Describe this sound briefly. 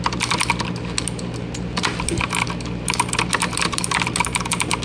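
Keys of a Motospeed CK61 mechanical keyboard pressed in fast runs of clicks, with short pauses between the runs, recorded with the microphone right at the keyboard.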